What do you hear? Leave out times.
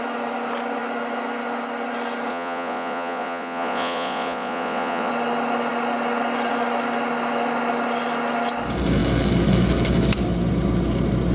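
Bandsaw running with a steady hum while its blade cuts through cherry, finishing the dovetail waste cuts, with brief spells of hissing cutting noise.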